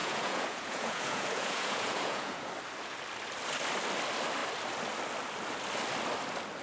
Soundscapes > Nature
LakeShore LakeChamplain-VT
Field recording of waves crashing on the shore of Lake Champlain, Vermont. At one point a car passes in the background.
beach, field-recording, lake, lapping, shore, waves